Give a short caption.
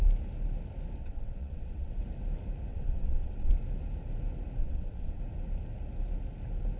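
Low, uneven rumble of a car heard from inside its cabin.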